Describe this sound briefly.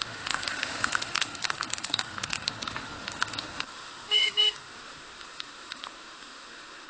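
Motorcycle riding noise in the rain.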